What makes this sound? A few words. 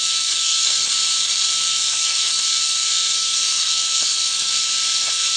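hiss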